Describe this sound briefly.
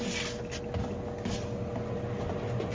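Handling noise as a plastic food dehydrator is picked up and set down on a table.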